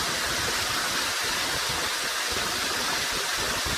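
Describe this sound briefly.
Steady rush of a waterfall pouring into a rock pool: an even roar of water at constant loudness.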